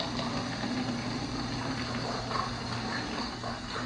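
Battery-powered toy hamster's small motor whirring steadily as it rolls across a hardwood floor.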